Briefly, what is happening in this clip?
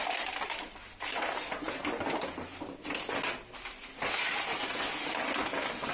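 Brown kraft wrapping paper rustling and crinkling in irregular bursts as it is unfolded by hand.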